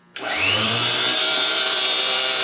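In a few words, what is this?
cutoff saw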